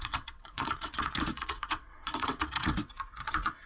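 Computer keyboard typing: a quick, irregular run of keystrokes.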